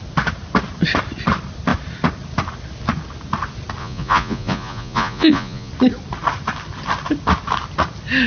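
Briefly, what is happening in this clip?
Footsteps crunching and breaking through a crust of ice on snow-covered grass.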